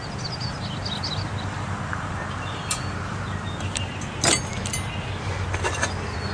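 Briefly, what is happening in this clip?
A fork clinking and scraping against a stainless steel canteen cup while noodles are stirred, with a handful of sharp metal taps scattered through, over a steady low rumble of wind on the microphone.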